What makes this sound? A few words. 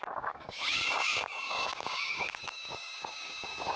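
electric reel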